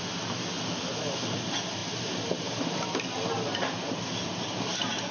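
Busy breakfast-shop kitchen: a steady hiss with occasional clinks of utensils and faint voices in the background.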